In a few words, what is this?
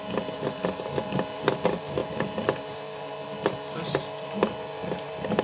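machine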